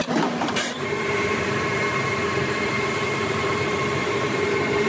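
Metal lathe running steadily, spinning a steel shaft in its three-jaw chuck, with a steady whine. A few sharp metallic knocks come in the first second, before the steady running sets in.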